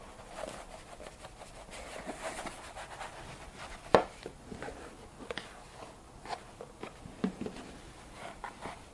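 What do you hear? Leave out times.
Plastic bag crinkling as sawdust is shaken from it over maggots in a plastic bait box.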